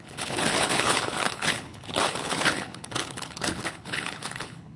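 Clear plastic polybags full of loose toy building bricks being handled and laid out, crinkling with many small clicks. The sound is loudest in the first three seconds or so and gets quieter near the end.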